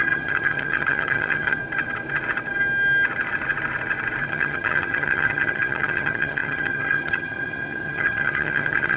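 Vintage aircraft altitude indicator's servo motor and gear train whirring as it drives the pointer and drum counter down through the descent, over a steady high-pitched hum. The whirring stops briefly twice, about two and a half seconds in and about seven and a half seconds in, leaving only the hum.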